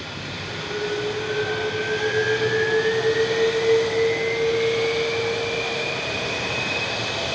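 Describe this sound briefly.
Boeing 747-400F jet engines on the runway.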